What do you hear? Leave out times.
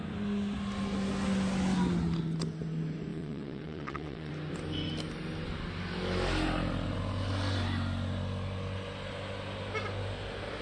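Motor vehicle engines on the road, running steadily throughout, with several vehicles passing by, their pitch rising and falling as they go past.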